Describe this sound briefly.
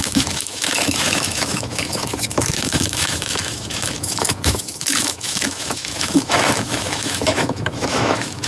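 Hands crushing and crumbling dyed chalk blocks: dry, irregular crunches and crackles, with sharper snaps now and then as pieces break off.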